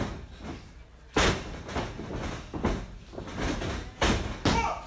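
A series of heavy thuds and slams from wrestlers hitting and moving on a wrestling ring's canvas and boards, the loudest about one and a half seconds in.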